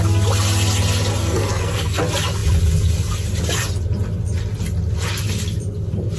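Tap water running hard into a utility sink while a cloth is rinsed under the stream. About three and a half seconds in, the flow eases off and gives way to separate splashes and drips as the cloth is squeezed out.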